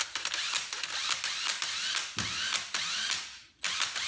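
Cordless drill turning a 3-inch bimetal hole saw slowly against the sheet-metal panel of an air handler, making a rapid ratcheting clatter of about four or five clicks a second as the teeth catch on the metal before the cut has bitten. It pauses briefly near the end and starts again.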